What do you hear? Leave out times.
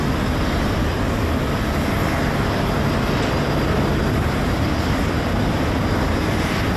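Steady low rumble of jet aircraft taxiing at an airport, an Airbus A330-343 among them.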